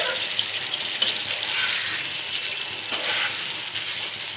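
Thick, creamy egg korma gravy sizzling and bubbling in a frying pan as a spatula stirs through it with a few swishing strokes.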